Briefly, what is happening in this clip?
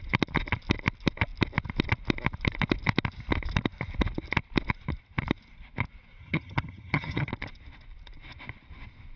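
Close, irregular knocks, scuffs and rubbing from someone climbing and scrambling over rooftops, picked up by a body-mounted GoPro's own muffled microphone, over a steady low rumble.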